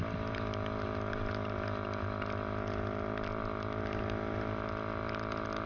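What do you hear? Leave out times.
Motorcycle engine running under way, its pitch climbing and dropping as the rider accelerates, shifts and eases off, and holding steady through a long middle stretch, with a steady rush of wind and road noise.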